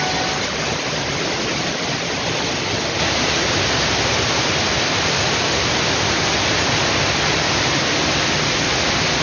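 Rain falling steadily, a dense even hiss that grows a little louder about two and a half seconds in.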